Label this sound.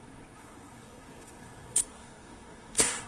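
animal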